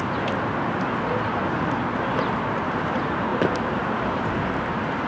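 Steady outdoor background noise, with one sharp boot stamp on tarmac a little past halfway as the marching drill party halts.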